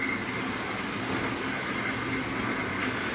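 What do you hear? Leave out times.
1988 Kluge EHD 14x22 foil stamping press running steadily, an even mechanical hum and hiss with a faint constant high whine.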